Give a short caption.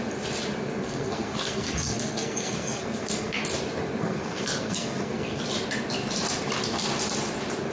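Water splashing and dripping as a mink dives into a small glass fish tank after goldfish and climbs back out, with scattered sharp ticks and drips over a steady low hum.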